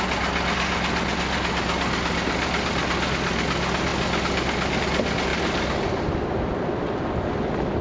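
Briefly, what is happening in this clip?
Car engine running and tyre noise heard from inside the cabin while driving, a steady low engine tone under a broad road hiss.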